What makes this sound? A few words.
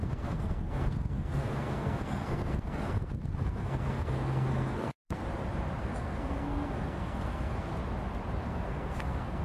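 ambient noise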